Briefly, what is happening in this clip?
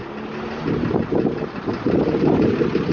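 Road traffic.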